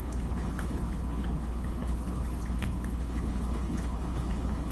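Baby raccoon suckling on a milk bottle's nipple: faint, irregular smacking and clicking of its mouth, over a steady low hum.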